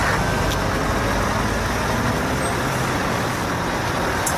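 Diesel engine of a Scania R-series tractor unit running as it pulls a refrigerated semi-trailer at low speed, over steady outdoor traffic noise.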